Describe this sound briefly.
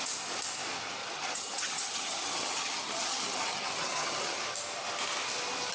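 Airsoft guns firing single shots: sharp snaps at irregular intervals, some in quick clusters of two or three.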